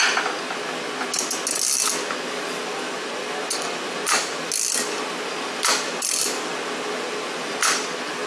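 Ratchet wrench clicking in irregular short bursts and single sharp clicks as a 12-valve Cummins engine is turned over by hand, rotating the Bosch P pump's governor flyweights.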